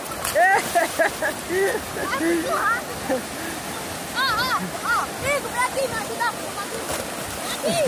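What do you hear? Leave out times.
Sea surf washing steadily in the shallows.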